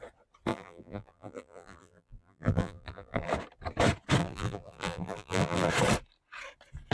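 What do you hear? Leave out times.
Cardboard toy box being handled and opened: irregular scraping, rustling and knocking of the cardboard.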